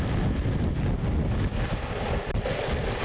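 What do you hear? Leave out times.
Heavy wind buffeting on the microphone at downhill speed, over the steady rumble of longboard wheels rolling on asphalt.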